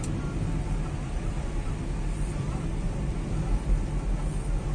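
Steady low rumble of a car's engine and tyres on the road, heard from inside the cabin of the moving car.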